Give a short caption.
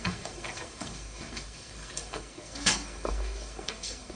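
Classroom room tone while students write: scattered small clicks and taps from pens, paper and desks at irregular intervals.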